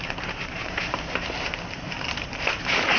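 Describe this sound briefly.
Paper instruction sheets and plastic packaging rustling and crinkling as they are pulled from a box and leafed through, with scattered small clicks.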